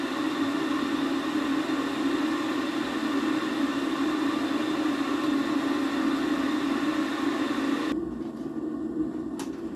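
A steady mechanical hum with hiss, typical of a fan or appliance running in a small room. About three-quarters of the way through, the hiss drops away suddenly, leaving the lower hum, and two faint short ticks follow.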